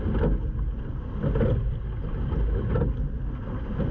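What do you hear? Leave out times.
Sculling boat moving through water under oar.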